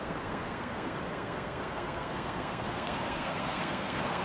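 Small mountain creek running over rocks: a steady rush of water.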